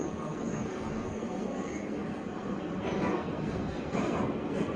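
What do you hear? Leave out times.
Inside a type 81-540.7/541.7 metro car running between stations: a steady rumble of wheels and running gear.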